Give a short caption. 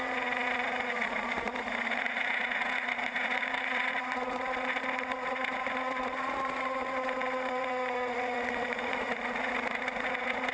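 Gasoline two-stroke engine of an RC racing boat, heard close up, running flat out at a steady high pitch over a hiss of spray and rushing water.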